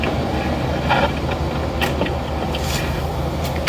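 A steady low rumble with a few brief rustles and scrapes as plastic tarpaulin sheeting brushes against the handheld phone.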